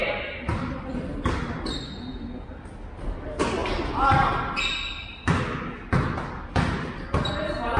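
A basketball bouncing on an indoor gym floor in a reverberant hall: several separate bounces, coming quicker, about every half-second, in the second half, mixed with players' voices calling out.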